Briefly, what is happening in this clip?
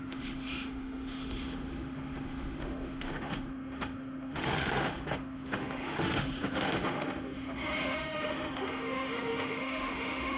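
Electric motor and gearbox of an Axial SCX10 scale RC crawler whining as it crawls over sand and rock, over a steady low hum.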